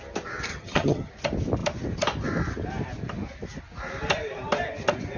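Heavy cleaver chopping trevally into chunks on a wooden block: repeated sharp knocks, irregularly spaced, about two a second. Crows caw repeatedly over the chopping.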